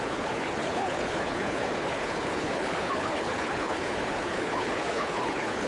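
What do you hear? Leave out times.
Gentle surf: small waves breaking and washing up a sandy beach in a steady hiss. Over it come a few faint, brief high sounds that rise and fall in pitch.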